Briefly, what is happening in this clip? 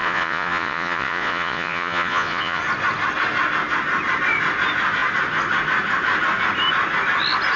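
H0-scale model freight wagons rolling past on the track: a steady, rapid rattle and clicking of small metal wheels on the rails, with a faint high squeak now and then.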